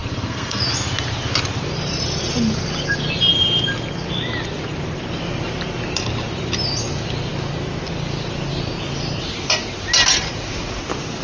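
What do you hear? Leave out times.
Small birds chirping here and there, over a faint steady low hum.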